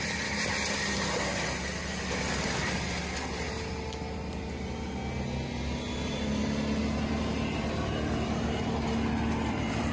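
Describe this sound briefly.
A small grass-mulching machine's engine running steadily under load.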